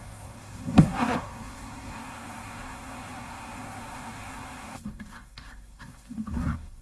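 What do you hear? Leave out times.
Elegoo resin 3D printer running.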